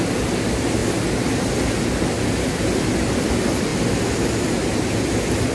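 Steady rushing of flowing river water, an even noise with no distinct events.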